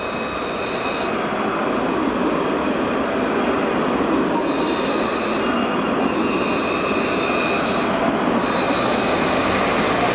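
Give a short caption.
Alstom Citadis electric street trams running past on their tracks, over steady city road traffic.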